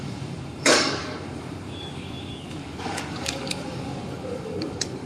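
Electric scooter's metal steering stem tube being fitted into its folding clamp: one sharp metal knock about a second in, then several light clicks and rattles as the tube is worked into place.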